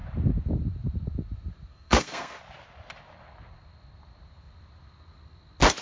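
AR-15-style rifle fired twice, about four seconds apart, each shot a sharp crack that rings out briefly. A low irregular rumbling comes before the first shot.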